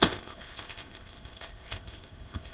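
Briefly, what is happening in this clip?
Cardboard shipping box being torn open and unpacked by hand: tearing, cardboard flaps rubbing and clear plastic packing crinkling, with a few sharp snaps.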